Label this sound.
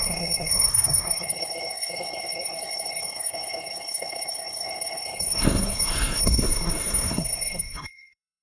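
alarm clock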